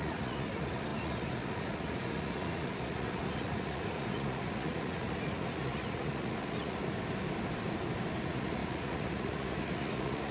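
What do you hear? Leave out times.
Pacific surf breaking and washing up the beach on an incoming tide: a steady, unbroken rush of wave noise.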